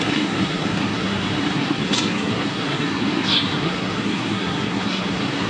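Budgerigars giving a few short, high chirps, two clearer ones near the middle, over a steady low hum.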